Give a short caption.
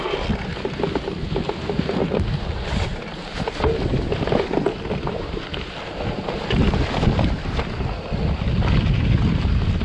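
Mountain bike riding down a rocky dirt singletrack: tyres rolling over dirt and stones with a steady low rumble of wind on the microphone, broken by scattered sharp knocks and rattles from the bike hitting rocks.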